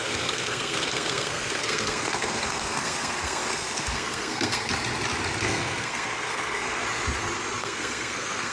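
Toy and model trains running: a steady mechanical rumble of small motors and wheels, with a few faint clicks around the middle.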